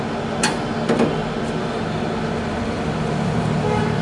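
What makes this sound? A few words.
screwdriver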